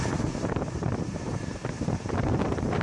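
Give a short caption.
An engine runs steadily under a hiss of high-pressure water spray as metal cladding is pressure-washed from a truck-mounted access platform.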